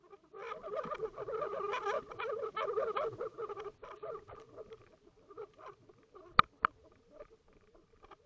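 Underwater rattling, croaking pulses picked up by a drop camera. They are strong for about three seconds, then thin to scattered clicks, with two sharp knocks close together past the middle.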